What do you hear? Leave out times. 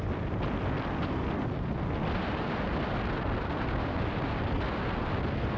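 Wind buffeting the built-in microphone of a GoPro Hero 7 Black while cycling: a loud, steady rushing that swells and dips unevenly.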